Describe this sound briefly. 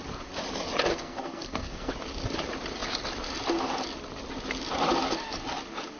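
Mountain bike rolling downhill on a rough dirt trail strewn with dry leaves: steady tyre and trail noise with frequent small knocks and rattles from the bike over bumps.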